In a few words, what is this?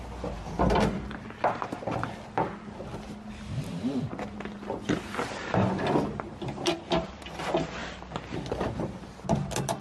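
rooster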